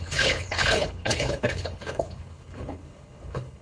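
Evaporated milk glugging out of a carton into a blender jar, a quick irregular run of gurgles and splashes for about two seconds that then thins to a few drips.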